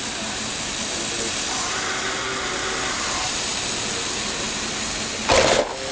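Small electric motors and plastic gears whirring steadily as a Lego Technic rig tilts and turns a toy RC truck. About five and a half seconds in comes a loud clatter as the truck tumbles over onto the wooden tabletop, then a lighter knock or two.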